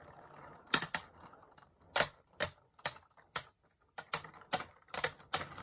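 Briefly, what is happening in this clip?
Two Beyblade Burst spinning tops in a plastic stadium, clacking sharply as they strike each other and the stadium, with a faint whir of spinning between hits.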